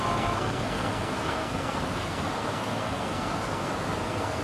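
Inside a CSR Qingdao Sifang SFM04 subway car running into a station: a steady rushing rumble of wheels on rail, with a faint steady whine over it.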